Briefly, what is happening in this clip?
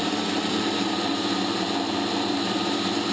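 Hexacopter's electric motors and propellers whining steadily, heard close up from the craft itself.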